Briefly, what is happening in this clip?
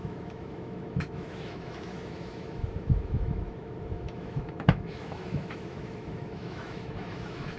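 Electric iron sliding back and forth over damp cotton muslin as the water is ironed out, giving soft hissing swishes over a steady hum. A few sharp clicks and low knocks from the iron and board.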